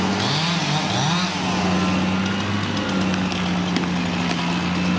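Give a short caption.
Chainsaw revving up and down again and again as it cuts into a tree trunk.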